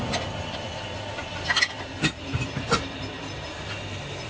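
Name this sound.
lathe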